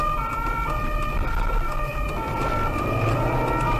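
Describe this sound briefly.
Police car siren sounding ahead of the car. It alternates between two tones.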